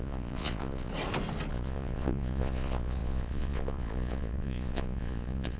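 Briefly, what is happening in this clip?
A sailing yacht's inboard engine running steadily while motoring, a constant low drone. Scattered clicks and knocks sit over it as hands work along the deck and the sail cover.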